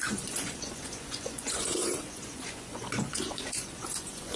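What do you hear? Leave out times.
People eating chicken thukpa noodle soup: short slurps of noodles and broth and chewing, with light clicks of forks and spoons against the bowls. The sounds come in a handful of brief bursts with quiet between.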